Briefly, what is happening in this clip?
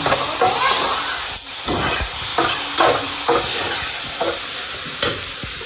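Metal slotted spatula scraping and clinking against a metal pan as chicken, tomato and onion are stirred, over a steady sizzle of frying.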